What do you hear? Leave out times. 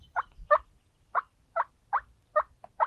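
Wild turkey yelping.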